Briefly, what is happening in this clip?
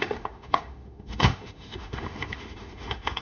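Flour bag crinkling and rustling as it is tipped out and flour pours into a plastic bowl.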